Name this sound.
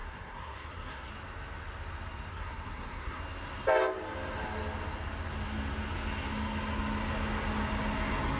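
passenger train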